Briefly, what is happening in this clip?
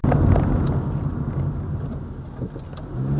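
Car driving, heard inside the cabin through a dash cam: steady road and tyre rumble with engine, starting abruptly after a short quiet stretch.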